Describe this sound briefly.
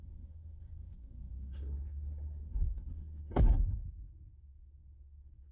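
Sharp clicks and light metallic jingles of a dog harness being buckled on.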